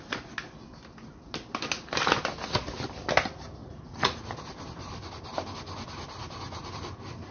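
A flour bag rustling and crinkling as it is handled and flour is poured from it into an aluminium foil pan, with several sharp crackles in the first half and softer steady rustling after.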